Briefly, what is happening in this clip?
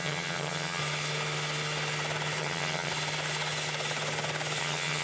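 A homemade single-seat helicopter's engine and main rotor running steadily at lifting power as it hovers just above the ground.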